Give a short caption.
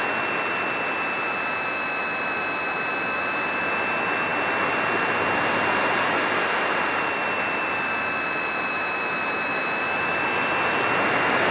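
Radio-controlled model airplane's motor and propeller heard from a camera mounted on the plane: a steady high whine over rushing wind noise.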